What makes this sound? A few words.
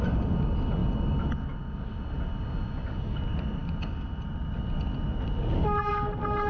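train horn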